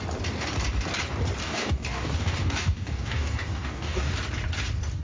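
Loud, low mechanical rumble from a film's sound track, with a rattling, clattering hiss over it and sharp knocks about one and a half and two and a half seconds in.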